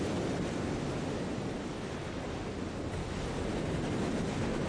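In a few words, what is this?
waves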